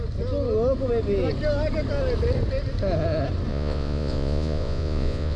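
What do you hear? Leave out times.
Motorcycle engine running as the bike rides along a wet road, with wind buffeting the microphone.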